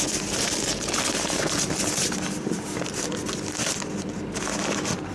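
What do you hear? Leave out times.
A thin white protective sleeve being pulled off a tablet, crinkling and rustling in irregular spurts.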